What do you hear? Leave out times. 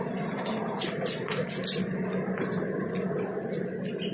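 Walking sounds from a hand-held camera: many short, irregular clicks of footsteps and handling over a steady low hum, likely distant road traffic.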